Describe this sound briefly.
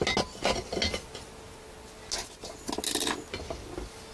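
Metal fittings clinking and clanking in scattered knocks as brass quick connectors and a hose fitting are threaded together and tightened with a wrench.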